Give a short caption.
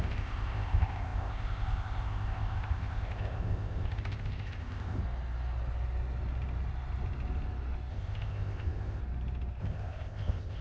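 A motor vehicle driving, with a steady low rumble of engine and road noise.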